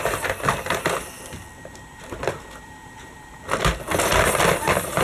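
Plastic toy trams and a toy articulated bus clattering and rattling as they are moved by hand over a wooden stick track. The sound comes in two bursts: one at the start lasting about a second and a half, and a louder one from about three and a half seconds in.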